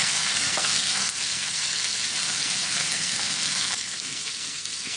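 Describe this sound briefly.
Whole Indian mackerel sizzling steadily as they fry in hot oil in a wide iron kadai, with a few light clicks of a metal turner.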